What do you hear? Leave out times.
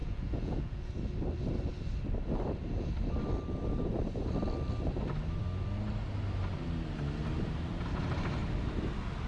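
Heavy diesel engines of a Caterpillar 262C skid steer and a dump truck running loudly.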